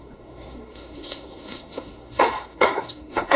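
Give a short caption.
Cut sneezeweed stems being pushed into an arrangement in a metal garden bucket.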